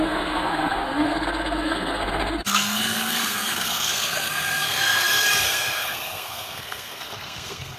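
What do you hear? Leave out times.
Brushed electric motor of an RC touring car whining as the car drives on asphalt, its pitch rising and falling with the throttle.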